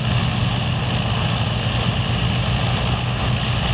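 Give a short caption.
Avro Lancaster bomber's Rolls-Royce Merlin V12 engines running steadily on the ground with the propellers turning, a loud, even, deep drone.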